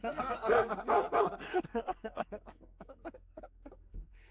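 Several men laughing loudly, fading into quieter short chuckles after about two seconds.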